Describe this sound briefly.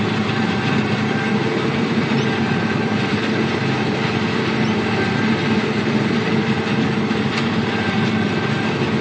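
John Deere 3520 sugar cane harvester running steadily while cutting cane, heard from inside the cab: a loud, even drone with several steady tones over a dense mechanical noise.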